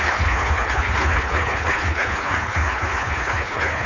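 Audience applauding: a dense, steady clatter of many hands clapping, with a low rumble underneath. It starts abruptly.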